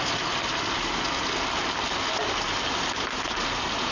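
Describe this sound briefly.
Blended dried-chilli paste frying in hot oil in a wok.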